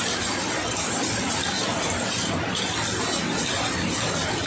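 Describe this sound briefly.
A wire whisk beating a liquid egg-and-milk batter in a stainless steel bowl.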